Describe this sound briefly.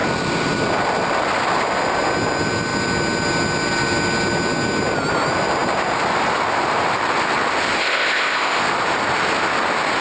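Onboard sound of a Skywalker FPV foam plane in flight: wind rushing over the camera microphone with the electric motor and propeller whining.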